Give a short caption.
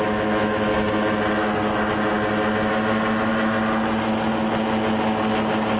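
Paramotor engine and propeller running at a steady speed.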